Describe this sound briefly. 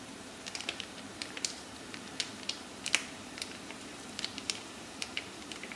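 Wooden spatula stirring chicken in coconut-curry sauce in a wok: irregular small clicks and taps, with a faint steady hum underneath.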